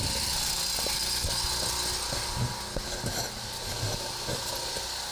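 An engine running steadily at idle, slowly getting quieter, with a few short knocks over it.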